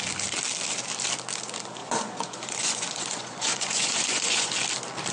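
Clear plastic wrapping crinkling and rustling as it is handled and pulled off a sheathed knife, with one sharp click about two seconds in.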